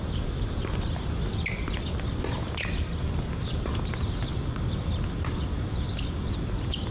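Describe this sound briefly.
Tennis ball being struck and bouncing.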